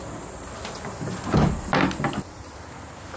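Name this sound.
knock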